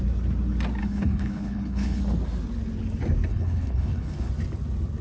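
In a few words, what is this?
outboard motor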